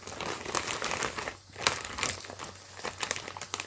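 Rustling with scattered irregular clicks as a beaded macrame plant hanger is handled close to the microphone, with a brief lull about one and a half seconds in.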